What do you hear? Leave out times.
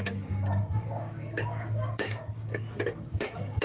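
Hand tools clinking and tapping on the metal of a mini chainsaw's clutch side as the engine is locked for work on the clutch: a series of irregular sharp metallic clicks, with a low steady hum underneath.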